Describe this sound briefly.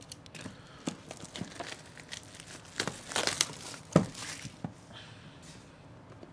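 Plastic shrink wrap being torn and crinkled off a cardboard trading-card box (a 2024 Leaf Metal Football Jumbo hobby box).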